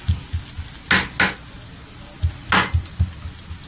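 Wooden spoon pressing and patting a sticky coconut-and-sugar mixture flat on a granite countertop: a string of soft thumps with a few sharper taps, two about a second in and one near the three-second mark.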